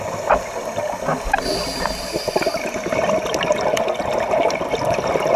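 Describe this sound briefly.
Scuba diver breathing through a regulator underwater.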